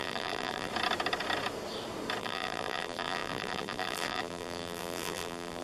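Crinkly rustling of baking parchment under the pizza as hands arrange mushroom slices on it, in two bursts of about two seconds each with a short pause between.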